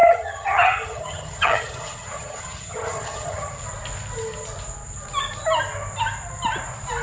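Plott Tan hound puppies (Plott hound crossed with black and tan coonhound) yelping and barking in short high-pitched bursts: a cluster at the start, one more about one and a half seconds in, and a quick run of yelps near the end.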